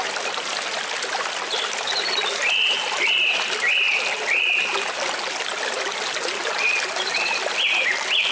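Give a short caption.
Water trickling steadily.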